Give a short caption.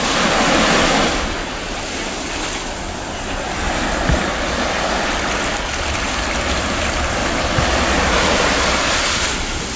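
Ocean surf breaking and washing up a sandy beach, with wind buffeting the microphone.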